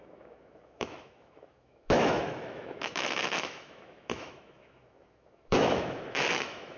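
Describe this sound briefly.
A 0.8-inch, 15-shot Roman candle firing its shots one by one.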